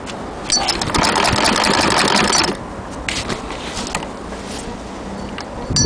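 Antique hand-crank Singer sewing machine stitching: a rapid, even clatter of needle strokes lasting about two seconds, then it stops, leaving a few scattered clicks.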